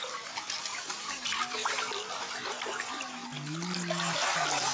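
Shallow muddy pond water splashing and sloshing as koi are handled by hand, with scattered small splashes. A faint voice joins in about halfway through.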